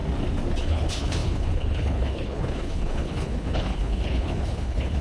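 Steady low rumble with scattered light clicks and rattles from people walking down an airport jet bridge and rolling a carry-on suitcase along its floor.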